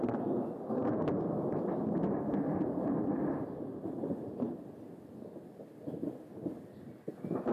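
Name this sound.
thunder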